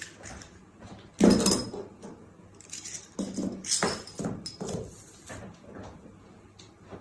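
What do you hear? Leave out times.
Paper sewing-pattern pieces and silk fabric being handled and smoothed out, rustling and crinkling in irregular bursts.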